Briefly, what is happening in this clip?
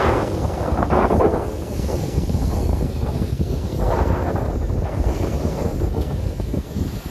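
Sea surf surging and crashing through a rock arch on a rocky shore.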